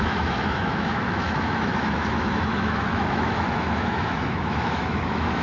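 Steady road noise of a car being driven on wet pavement, heard from inside the car: an even tyre-and-engine rumble with hiss above it.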